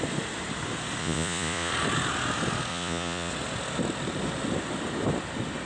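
Wind buffeting the microphone on a moving vehicle, an irregular low rumble and flutter over steady engine and road noise.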